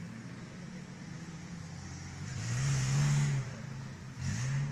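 Suzuki off-road jeep's engine running and being revved: the pitch rises and falls about halfway through, dips, then climbs again near the end.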